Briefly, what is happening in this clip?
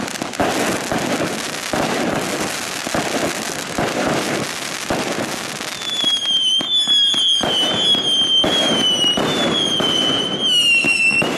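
Screaming Spiders 100-shot 1.3G finale cake firing in rapid succession: a dense run of shots and bursts with crackle.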